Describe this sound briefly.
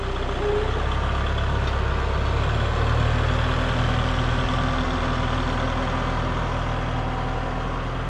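Kubota M5660SU tractor's four-cylinder diesel engine running steadily.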